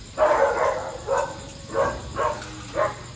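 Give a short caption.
Repeated short, high-pitched animal cries, yelps and whines in quick bursts.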